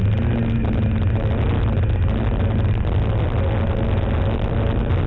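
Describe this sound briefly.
Fiat 127 Abarth's four-cylinder race engine heard from inside the car under hard acceleration.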